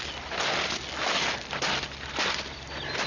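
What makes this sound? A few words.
footsteps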